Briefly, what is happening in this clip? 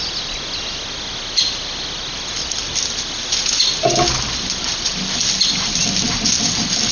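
Wild boar piglets squeaking and grunting, faint.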